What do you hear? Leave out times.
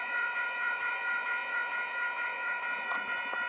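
Railroad crossing warning bell ringing nonstop in a fast, even pulse, at a crossing that keeps malfunctioning, its gates going down and back up with the lights still flashing.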